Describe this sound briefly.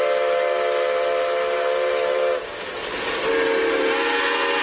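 Steam whistle on a Shay geared steam locomotive sounding two long blasts of a steady multi-note chord.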